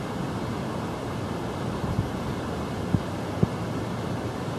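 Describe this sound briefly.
Motor oil pouring in a steady stream from a plastic jug into a funnel, a soft continuous rush.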